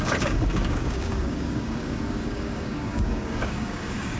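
Car interior noise while driving: a steady low rumble of engine and tyres on the road, with a few light clicks in the first second or so.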